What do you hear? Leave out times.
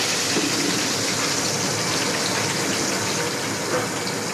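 Marinated quail pieces deep-frying in a kadai of hot oil: a steady sizzling hiss as more pieces are dropped in.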